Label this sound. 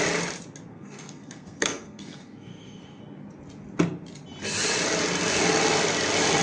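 sewing machine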